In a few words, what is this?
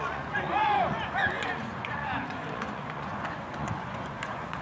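shouting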